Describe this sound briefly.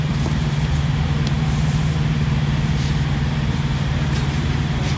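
Steady low machine hum with no change in pitch, with a few faint light clicks over it.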